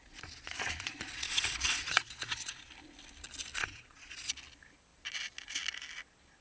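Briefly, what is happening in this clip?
Leaves and grass rustling and scraping against the camera as it is pushed through dense undergrowth, with scattered snaps and footsteps.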